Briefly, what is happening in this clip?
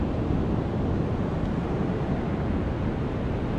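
Ocean surf breaking and washing up a sandy beach: a steady rushing that swells and eases with the waves, with wind on the microphone.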